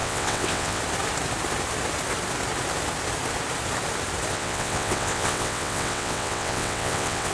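Steady rain, an even hiss with a few faint ticks of drops.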